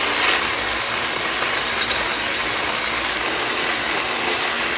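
Battery-powered Black+Decker chainsaw with a 10-inch bar and a freshly sharpened chain cutting through a log: steady motor and chain noise with a high whine that wavers and dips as the chain bites into the wood.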